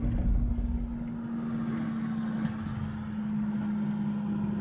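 John Deere 50G compact excavator running, heard from inside its cab as the upper house swings: a steady engine and hydraulic hum, with a deeper rumble that eases off after about a second and a single click near the middle.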